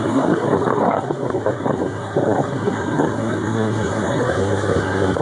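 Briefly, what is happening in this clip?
Polaris ATV engine running as the quad is ridden over grass.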